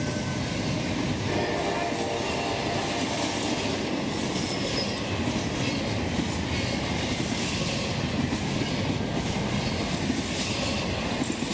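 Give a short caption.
Norfolk Southern intermodal freight train's double-stack container cars and trailer flatcars rolling past: a loud, steady rumble of steel wheels on rail with frequent clacks.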